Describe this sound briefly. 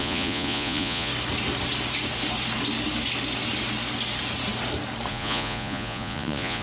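Catfish pieces deep-frying in a cast-iron pot of hot oil: a steady, busy sizzle and bubbling.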